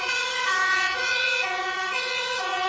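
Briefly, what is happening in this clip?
Dutch fire engine's two-tone siren alternating between a high and a low note, growing louder as the truck approaches.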